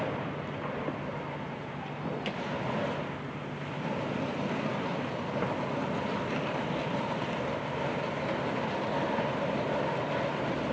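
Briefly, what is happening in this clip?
Large structure fire burning: a steady rushing noise.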